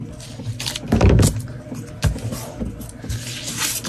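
Scissors and a paper page handled on a cutting mat: a dull thump about a second in, a few lighter knocks, and a soft paper rustle near the end.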